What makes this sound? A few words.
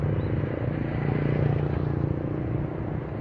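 engine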